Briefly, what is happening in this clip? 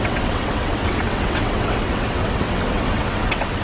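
Steady rushing hiss of location background noise, with a few faint ticks; it cuts in and out abruptly.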